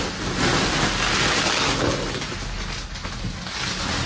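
Plastic bubble wrap crinkling and rustling as it is handled and lifted out of a cardboard box, loudest in the first two seconds and then fading.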